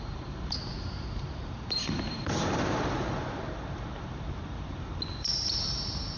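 Boxing gloves landing punches in sparring: several sharp slaps and thuds, the loudest about two seconds in and another about five seconds in, each echoing through the large gym. A few short high squeaks from sneakers on the court floor come with the exchanges.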